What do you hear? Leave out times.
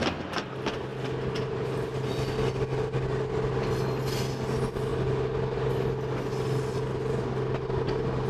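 Victorian Railways DERM 63RM diesel-electric rail motor approaching with a steady engine drone that slowly grows louder.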